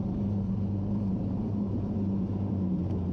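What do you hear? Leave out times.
Engine of a tracked motor-pusher (motor-dog) running steadily under load as it drives along a snow trail.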